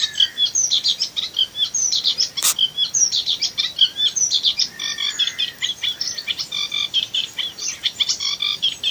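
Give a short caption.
Warbler singing close by in a reedbed.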